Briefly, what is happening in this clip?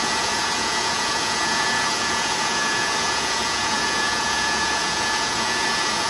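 Electric food processor (chopper) running steadily, grinding cooked meat and chana dal into kebab paste.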